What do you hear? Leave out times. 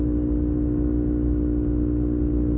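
Kawasaki Ninja 400's parallel-twin engine through an Akrapovic carbon slip-on exhaust without its dB killer.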